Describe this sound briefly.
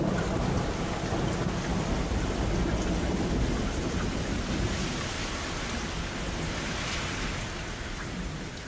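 Heavy downpour of rain with rumbling thunder, a dense steady hiss.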